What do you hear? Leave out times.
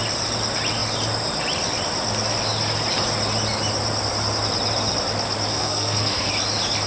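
Insects chirring steadily in a continuous high-pitched drone outdoors.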